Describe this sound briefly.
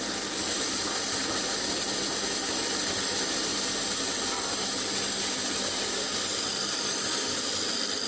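Electric-motor-driven floating fish feed extruder running steadily, a constant mechanical noise with a steady high whine.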